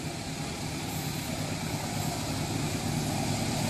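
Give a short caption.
Diesel locomotive hauling a train of fuel tank wagons approaches and passes, its engine drone growing steadily louder.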